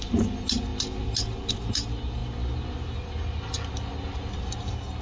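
Fingernails clicking against a small diecast model car, an '82 Mazda RX-7, while prying at its opening hood: five sharp clicks about a third of a second apart, then a few fainter ticks about four seconds in.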